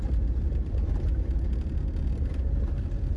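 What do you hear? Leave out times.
Car driving along an unpaved dirt track, heard from inside the cabin: a steady low rumble of engine and tyres, with occasional light knocks from the rough surface.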